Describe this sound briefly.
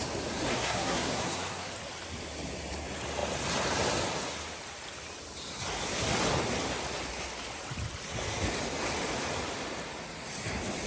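Sea waves washing in and drawing back.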